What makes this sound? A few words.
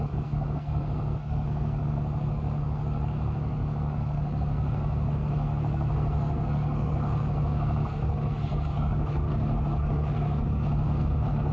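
boat engine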